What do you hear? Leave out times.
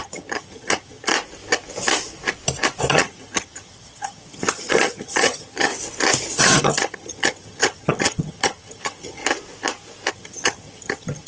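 Mouthfuls of edible 'Barkhat' (velvet) chalk being chewed.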